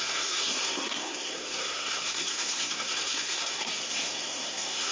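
A fine-grit polishing cloth (Mr. Laplos) rubbing lightly over the painted plastic body of a model car, with a quick run of short strokes and two sharp handling clicks.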